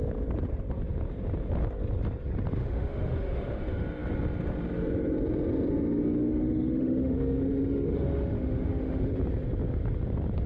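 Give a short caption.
Vintage scooter's two-stroke engine running on the road, its pitch rising and falling with the throttle and gear changes. It bogs down as it runs rich, a fault the rider expects a dyno tune to sort.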